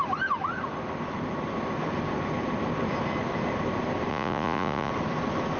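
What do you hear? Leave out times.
Several emergency vehicle sirens sounding together as the procession passes.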